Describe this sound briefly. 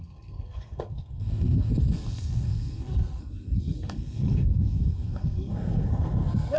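BMX bikes riding a concrete skatepark bowl.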